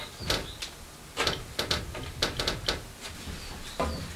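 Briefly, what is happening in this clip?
Sharp wooden clicks and knocks from a wooden hand loom as the wool warp threads are handled and tied.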